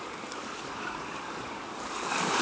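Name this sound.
ocean waves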